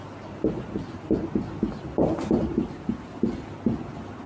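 Marker pen writing on a whiteboard: an irregular run of short taps and scratches as letters are written.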